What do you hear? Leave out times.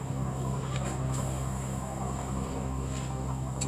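Steady low drone of a distant boat engine on the river.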